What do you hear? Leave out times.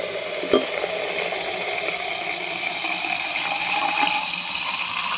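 A drink is poured into a tall glass, fizzing.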